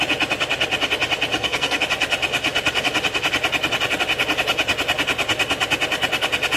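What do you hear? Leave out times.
Handheld white strobe flare burning.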